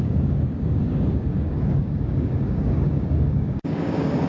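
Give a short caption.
Airliner cabin noise on approach: a steady, loud rumble of engines and airflow heard from inside the cabin.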